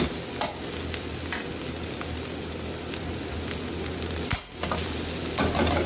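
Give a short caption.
Fried rice sizzling in a wok while a metal ladle stirs and scrapes it, with sharp scrapes and clinks of metal on metal.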